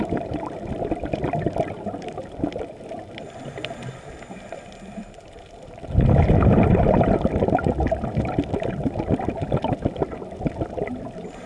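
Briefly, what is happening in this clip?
A scuba diver breathing through a regulator underwater.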